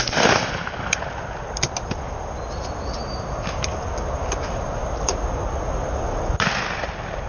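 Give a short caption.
Shotgun fire on a driven game shoot: a string of single and paired shots, some far off and echoing, others close and much louder.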